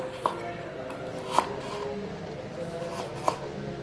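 Kitchen knife slicing fresh peeled turmeric root on a wooden cutting board: a few sharp knocks of the blade on the board at uneven intervals, about four in all.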